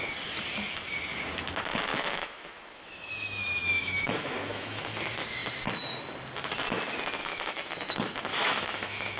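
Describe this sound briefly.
Weco Lighthouse 35-shot firework battery firing.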